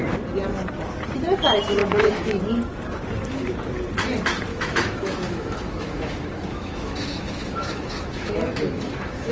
via Spagliardi, Parabiago, Posta
posta (settembre 2007)